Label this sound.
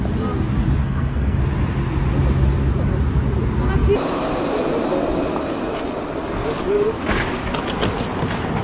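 ambience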